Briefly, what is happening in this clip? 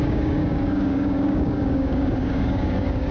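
Snowmobile engine running at speed, with a steady rumble under it.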